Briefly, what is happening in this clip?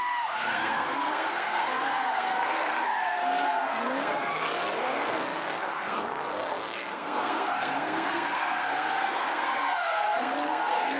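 A car drifting: tyres squealing in a long wavering tone over an engine revving up and down.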